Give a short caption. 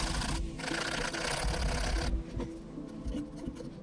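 Pen scribbling on notebook paper: quick back-and-forth hatching strokes, a dry scratching.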